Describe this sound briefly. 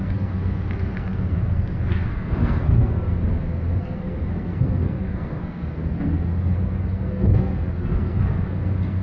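Hyundai YF Sonata engine running at idle with a steady low hum as the car is moved a short way.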